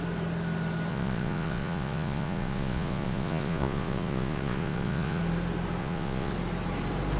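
Jeep Cherokee XJ engine running steadily at low revs as the lifted Jeep crawls down off a rock ledge. Near the end a louder, deeper low hum takes over.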